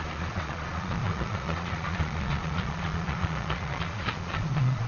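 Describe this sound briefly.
Steam train hauled by a BR Standard Class 4MT 2-6-0 locomotive running away into the distance: a steady low rumble with scattered faint clicks, slowly fading.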